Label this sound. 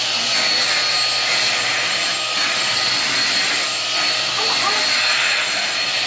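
vacuum cleaner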